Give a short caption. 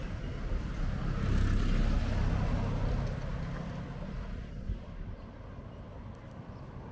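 Road traffic: motor vehicles passing.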